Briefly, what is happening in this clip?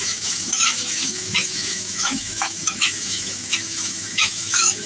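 Sliced onions with spice powder sizzling in oil in a metal karahi, with a steady hiss, while a metal spatula stirs them, scraping and clicking against the pan at irregular moments.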